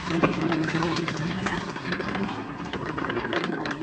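Diesel fuel draining out of a 2017 Ford F-350 6.7L Powerstroke's underbody fuel filter/water separator housing through its opened drain tab, a steady stream pouring and splashing into a plastic drain pan held under it.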